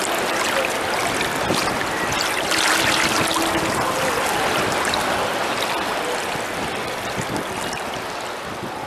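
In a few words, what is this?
water lapping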